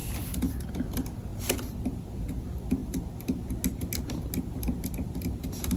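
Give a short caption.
Typing on a computer keyboard: an irregular patter of key clicks over a steady low hum.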